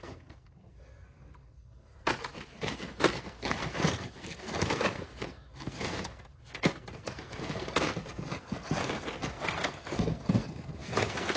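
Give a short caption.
Hot Wheels blister packs, cardboard cards with plastic bubbles, rustling and clacking against each other as a hand rummages through a box of them.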